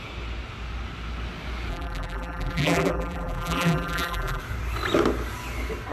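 Electric RC cars running over a steady low hum, with three louder surges of motor noise about a second apart, the last the loudest.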